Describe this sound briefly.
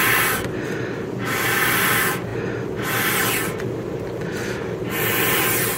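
Air blown through a flexible tube onto wet acrylic paint to push it across the canvas in a Dutch pour.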